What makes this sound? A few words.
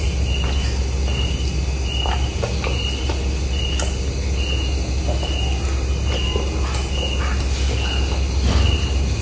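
chirping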